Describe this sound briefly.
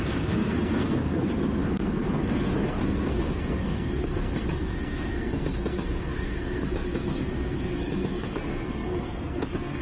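Freight train of empty intermodal flatcars and well cars rolling past close by: a steady loud rumble with wheels clacking over the rail joints.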